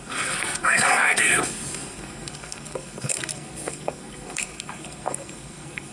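Close-miked chewing of food, with sharp wet mouth clicks and smacks scattered through. A louder breathy burst comes about a second in.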